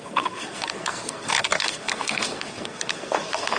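Dry leaves and twigs crackling and rustling in short, irregular bursts of clicks, densest about one and a half seconds in.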